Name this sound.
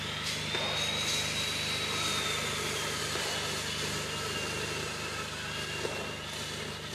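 vehicle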